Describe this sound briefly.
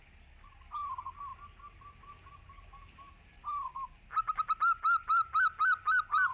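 Zebra dove (perkutut) singing.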